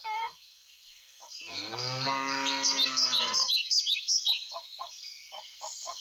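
A cow mooing once, a long low call of about two seconds starting about one and a half seconds in, while small birds chirp over it again and again.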